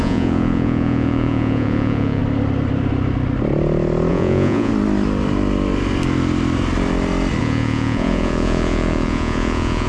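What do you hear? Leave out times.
450cc four-stroke single-cylinder dirt bike engine being ridden hard off-road, its pitch climbing and dropping again and again as the throttle is worked.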